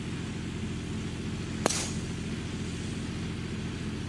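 A HONMA driver strikes a teed golf ball: one sharp crack about one and a half seconds in, with a brief ringing tail. Under it runs a steady low mechanical hum.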